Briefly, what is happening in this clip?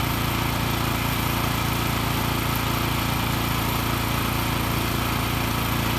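Wood chipper's 14-hp engine running steadily at working speed.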